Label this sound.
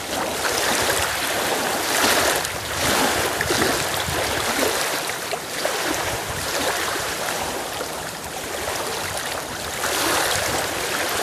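lake waves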